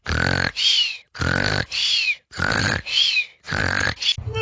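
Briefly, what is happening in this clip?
An animal grunting in a steady rhythm.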